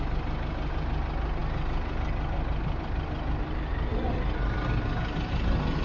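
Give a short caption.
Busy city street traffic heard from a moving electric motorcycle: a steady low rumble of surrounding vehicles that barely rises or falls.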